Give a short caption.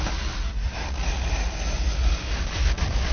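A steady low rumble with a rustling hiss over it, wind-like, with faint crackles.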